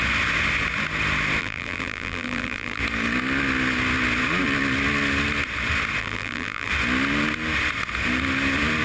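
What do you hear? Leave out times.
Honda CRF450R's single-cylinder four-stroke engine revving up and down repeatedly under way, with heavy wind noise on the helmet-mounted microphone.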